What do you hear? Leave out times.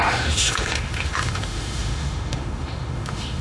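Metal brake pads handled against a front brake caliper bracket.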